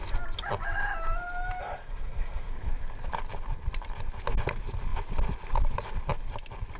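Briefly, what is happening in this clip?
Mountain bike clattering over a brick-paved path, with many short knocks and rattles over a steady low wind rumble on the microphone.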